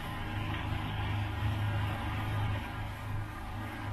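Steady low hum with hiss and surface noise from an old recording, with no words and no distinct events.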